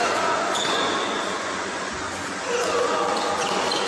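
Tennis rally on an indoor hard court: several sharp racket strikes and ball bounces, with short sneaker squeaks on the court surface.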